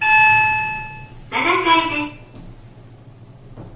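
OTIS elevator arrival chime: a single ding that rings and fades over about a second as the car reaches its floor, followed by a short recorded voice announcement from the car.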